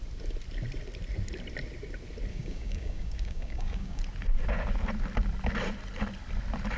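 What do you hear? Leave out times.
Seawater sloshing and splashing around a camera at the surface and just under it, over a steady low rumble.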